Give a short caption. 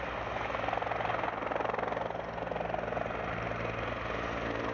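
Bell 412 helicopter flying, with a steady drone of rotor and turbine.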